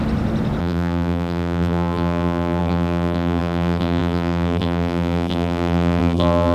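Outdoor ambience: small birds chirping in short, scattered calls over a steady low rumble. A faint chord of held steady tones comes in about one and a half seconds in, fades, and returns near the end.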